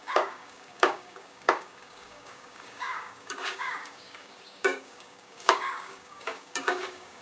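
Pieces of edible gum puffing up while deep-frying in hot ghee, with a faint steady sizzle, as a spoon stirs them round the pan. About a dozen sharp clicks and knocks come at irregular intervals.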